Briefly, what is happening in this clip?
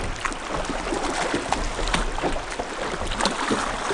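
Drift boat being rowed through a riffle: water rushing and splashing around the hull, with scattered knocks from the oars.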